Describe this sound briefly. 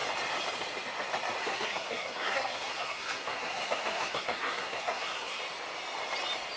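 Freight train of container wagons hauled by a JR Freight EF210 electric locomotive passing at close range: steel wheels rolling and clacking over rail joints in a steady run of clatter.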